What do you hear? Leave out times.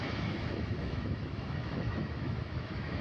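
Steady rumble of vehicle engines and road noise from passing traffic, mixed with wind buffeting the microphone.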